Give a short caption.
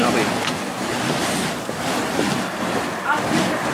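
Burning monkey-fist fire poi whooshing as they are swung around on their chains, a continuous rushing noise that swells and fades slightly.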